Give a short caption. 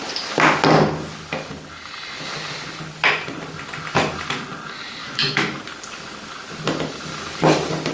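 Handling noise: irregular clicks and knocks as a detector probe's plug is pushed into a dosimeter's socket and the unit and its coiled cable are moved on a tabletop.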